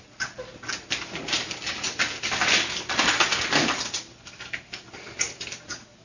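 Chocolate Labrador puppies lapping water from plastic bowls: a rapid run of small wet clicks and splashes, busiest about two and a half to three and a half seconds in.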